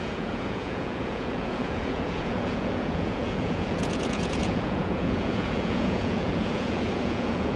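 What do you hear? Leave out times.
Freight train led by two electric locomotives with loaded covered hopper wagons, approaching on a curve.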